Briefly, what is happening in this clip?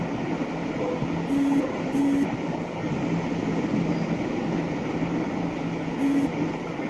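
Steady background room noise.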